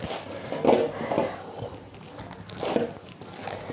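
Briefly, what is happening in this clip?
Hands kneading a stiff urad and moong dal dough in a steel bowl.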